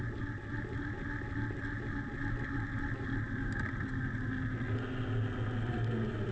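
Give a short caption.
Wind rumbling on a handlebar-mounted camera's microphone as a road bike rolls fast downhill on asphalt.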